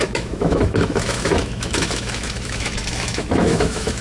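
Rummaging in a refrigerator: plastic food containers knocking and plastic bags rustling as a block of cheese is taken out, with a series of sharp clicks and knocks, several in the first second and a half and another cluster about three and a half seconds in.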